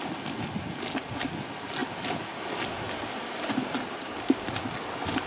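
A rubber plunger pumped up and down in a plastic bucket of hot soapy water, splashing and knocking irregularly as it agitates knitted wool to felt it.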